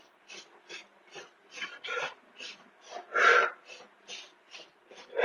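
Quick, rhythmic breaths of a man exerting himself in fast mountain climbers, about two or three a second, with a few louder, strained exhales.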